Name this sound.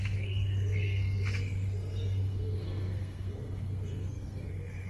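birds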